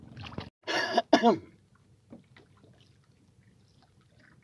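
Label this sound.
throat clearing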